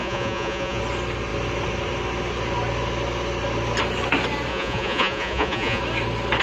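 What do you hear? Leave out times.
JCB backhoe loader's diesel engine running steadily under digging load.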